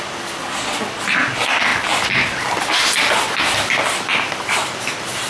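Eight-week-old pug puppy scuffling against its reflection in a mirror: a string of short, irregular noisy sounds starting about half a second in.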